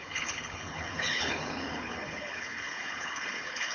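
A car passing on the road. Its tyre and engine noise swell to a peak about one and a half seconds in, then slowly fade. A short click comes right at the start.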